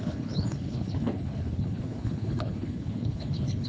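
Outdoor background: a steady low rumble with faint, short high chirps, and a quick run of chirps near the end. A light click comes about two-thirds of the way through.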